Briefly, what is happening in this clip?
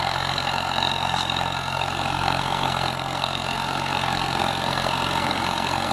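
Kubota M9540 tractor's diesel engine running steadily under load while pulling a disc plough through dry soil.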